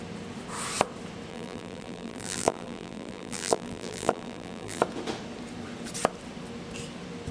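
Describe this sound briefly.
Chef's knife cutting an apple on a cutting board: scattered single knocks of the blade on the board.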